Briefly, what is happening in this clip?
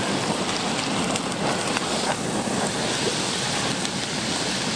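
Pork offal sizzling and crackling on a hot grill, a steady dense hiss.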